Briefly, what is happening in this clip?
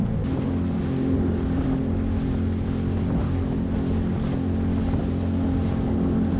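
Jet ski engine running under way at a steady pitch, wavering briefly up and down a few times as it rides over the chop, with splashing water and wind on the microphone underneath.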